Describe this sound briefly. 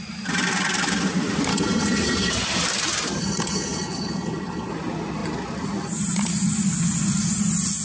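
CC 206 diesel-electric locomotive with its train.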